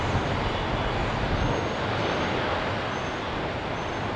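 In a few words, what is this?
jet engine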